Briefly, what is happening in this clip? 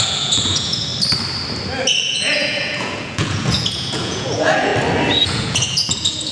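Basketball game sounds in a gymnasium: the ball bouncing on the hardwood court amid players' indistinct shouts and calls, echoing through the large hall.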